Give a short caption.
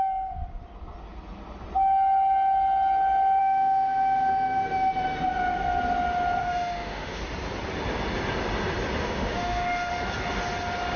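Indian Railways WAG-7 electric locomotive's horn sounding two long blasts as it approaches.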